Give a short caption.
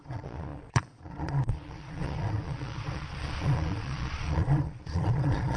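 Paintball markers firing in irregular strings, with balls smacking against inflatable bunkers, over a loud, uneven rumble in a large indoor hall.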